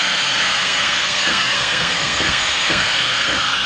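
Angle grinder with a cut-off wheel cutting 1/8-inch steel plate: a steady high hiss of the cut over the motor's steady whine. Near the end the whine starts to fall in pitch as the grinder winds down.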